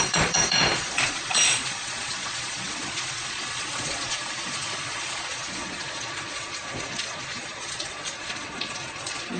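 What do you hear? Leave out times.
Garlic and yellowfoot mushrooms frying in hot oil in a pan, a steady sizzle, while a wooden spatula stirs them.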